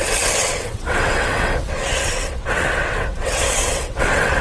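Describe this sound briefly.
Close-miked handling of tomato-sauced spaghetti with a fork and spoon as it is lifted and twirled.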